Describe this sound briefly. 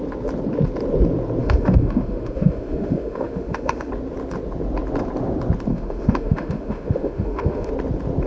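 Underwater sound through an action camera's housing while diving: many irregular sharp clicks and crackles over a muffled low hum.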